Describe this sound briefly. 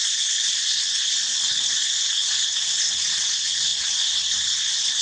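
Steady high-pitched insect chorus, an unbroken chirring at an even level.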